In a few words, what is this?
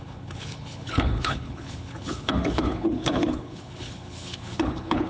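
hand tools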